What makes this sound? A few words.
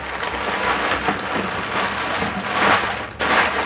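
packing paper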